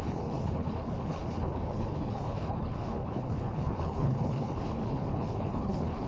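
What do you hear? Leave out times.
Alfa Romeo 159 2.4 JTDm's five-cylinder diesel and tyres heard from inside the cabin while driving: a steady low rumble of engine and road noise.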